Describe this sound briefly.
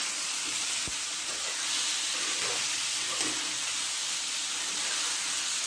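Fried chicken pieces and peppers sizzling in oil and sauce in a nonstick wok over a gas flame, while a metal spatula knocks and scrapes against the pan as they are stirred.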